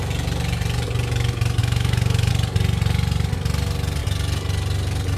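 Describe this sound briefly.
Gas walk-behind lawn mower's small engine running steadily while cutting grass.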